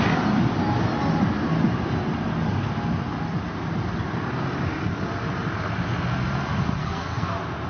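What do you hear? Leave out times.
Airbus A321neo's twin turbofan engines at takeoff thrust.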